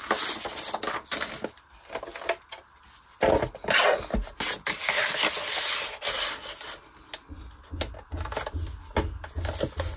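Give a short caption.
Paper being handled and cut.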